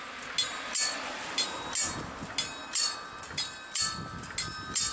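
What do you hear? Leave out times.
Level crossing warning bells ringing as the crossing activates for an approaching train.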